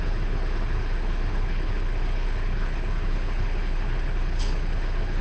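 A Mitsubishi Triton's 2.5-litre 4D56 common-rail turbodiesel idling steadily, with one brief click about four and a half seconds in.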